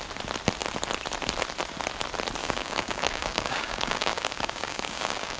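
Rain falling on an open umbrella held just above the microphone, a dense, steady stream of small sharp taps on the canopy.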